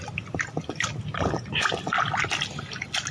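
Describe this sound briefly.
Bare hands digging in waterlogged mud and shallow water at a mud crab burrow, scooping out mud. The result is irregular wet splashes, drips and squelches.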